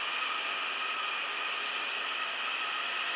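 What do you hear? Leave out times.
Steam locomotive C61 20's whistle giving a long farewell blast to a departing train. Higher, fainter whistle tones come first.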